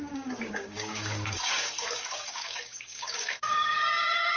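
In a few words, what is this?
bathtub water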